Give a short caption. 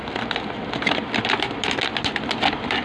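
Clear plastic packaging crinkling and crackling as it is handled and opened, with dense sharp crackles throughout.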